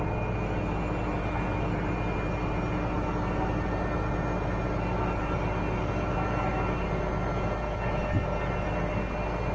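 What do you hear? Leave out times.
Liebherr LTM 1230-5.1 mobile crane's diesel engine running steadily while the crane hoists its counterweight.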